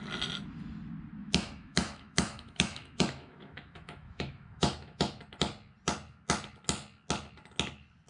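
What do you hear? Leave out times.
Claw hammer striking a small plastic Bluetooth speaker against a concrete floor.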